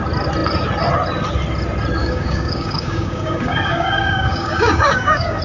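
A rooster crowing once, about four seconds in, over a faint, regular high chirping that repeats a few times a second.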